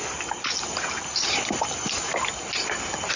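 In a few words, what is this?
footsteps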